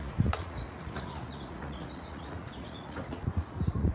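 Footsteps on a wooden boardwalk, a few irregular thumps, with birds chirping in short high calls in the middle stretch.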